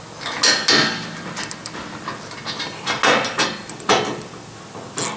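A few faint clicks and taps of hand tools on the table's bracket as a nylock nut is fitted onto the bolt. An allen key holds the bolt and a nut driver turns the nut.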